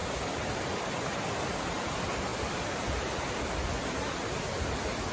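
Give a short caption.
Steady rush of a small waterfall and cascade pouring over rock ledges, an even continuous roar of water.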